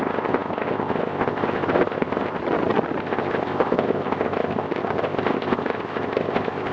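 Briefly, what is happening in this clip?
Arno Silence Force VF40 table fan running at top speed. Its airflow rushes steadily and evenly over the microphone close in front of the grille.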